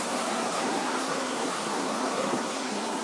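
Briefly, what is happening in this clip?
Steady, even rush of fast-flowing floodwater.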